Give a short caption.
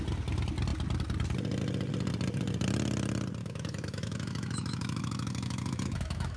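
Harley-Davidson Dyna's V-twin engine running and being blipped.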